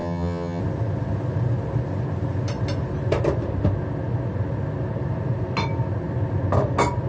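Chopsticks and a glass pan lid clinking against a frying pan as the pan is stirred and covered: a few clinks about two and a half seconds in, then a ringing clink and two more near the end. Under them runs a steady hiss from the lit gas stove and kitchen fan.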